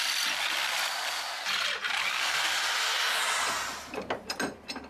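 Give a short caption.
Workshop tool sounds: a few clicks and knocks.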